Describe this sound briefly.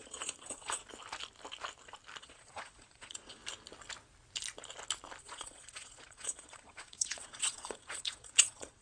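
A person slurping and chewing stir-fried instant noodles close to the microphone.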